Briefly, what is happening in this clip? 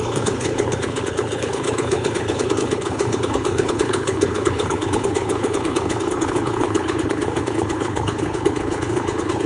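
The 125 cc single-cylinder two-stroke engine of a 1998 Yamaha YZ125 dirt bike running steadily at idle on its new piston and rings.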